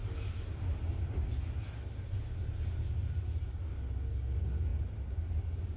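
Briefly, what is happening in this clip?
Zremb passenger lift, modernised by ZEDTUD, travelling down its shaft: a steady low rumble of the car running between floors, heard from inside the doorless car.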